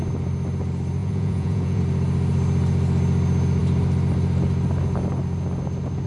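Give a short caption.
Fishing boat's engine running steadily.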